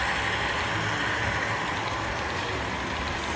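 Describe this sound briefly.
HO-scale model diesel train passing close by.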